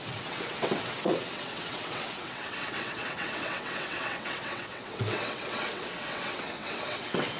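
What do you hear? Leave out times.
Steel wool rubbing wax polish into a finished wooden table, a faint steady scratchy scrubbing.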